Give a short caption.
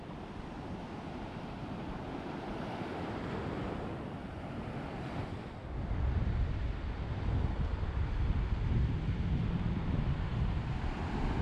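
Small waves breaking and washing on a sandy beach, with wind buffeting the microphone.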